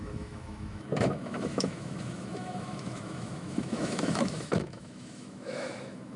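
A car door clunks open, someone climbs into the seat with rustling and thumps, and the door is slammed shut with a sharp thud.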